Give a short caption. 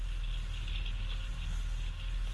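Motorized outrigger boat (bangka) under way: steady engine drone with a faint constant hum, water rushing past the hull, and wind buffeting the microphone.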